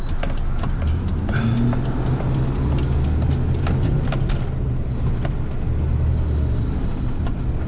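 Heavy rigid garbage truck's diesel engine and road noise heard from inside the cab while driving on a wet road: a steady low drone with a noise haze over it, and scattered light clicks and rattles.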